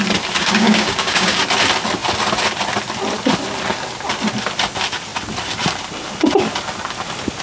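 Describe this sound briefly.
Zuchon puppies play-fighting.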